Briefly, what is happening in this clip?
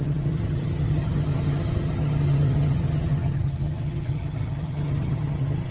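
Diesel engine of a semi-truck heard from inside the cab as the truck pulls back onto the highway and picks up speed. The low engine drone drops and comes back several times as the driver works up through the gears.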